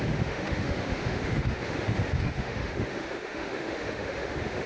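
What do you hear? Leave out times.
Steady rushing hiss of volcanic steam vents (fumaroles) blowing steam.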